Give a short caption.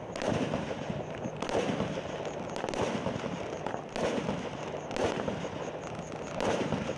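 A 100-shot consumer fireworks cake firing shot after shot, each shot a sharp report, with a steady crackling hiss of bursting stars in between.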